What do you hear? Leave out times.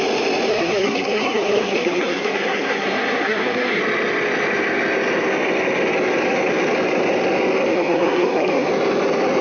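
Radio-controlled model trucks, an 8x8 MAZ-537 towing a Scania 6x6, driving. Their motors and gearboxes give a steady mechanical whine, with higher whines that rise and fall in pitch as the speed changes.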